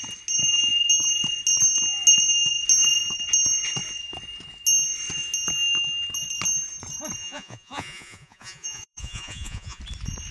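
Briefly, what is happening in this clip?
A horse walking on a dirt track, its hooves clopping in an uneven rhythm.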